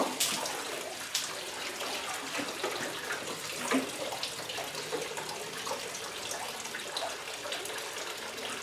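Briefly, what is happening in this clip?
Water running from a tap into a metal bucket standing in a water-filled stone trough: a steady splashing trickle with small drips.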